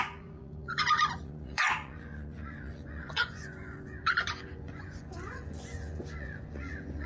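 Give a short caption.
Four-month-old French bulldog puppy barking.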